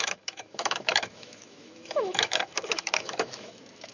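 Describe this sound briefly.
A plastic bubble-padded mailer envelope rustling and crinkling as it is handled, in runs of short crackling bursts.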